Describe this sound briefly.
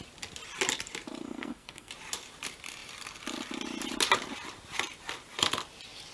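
Glass marbles rolling down a paper-and-card marble run: many irregular clicks and taps as they strike the card track, with three short stretches of rolling rumble.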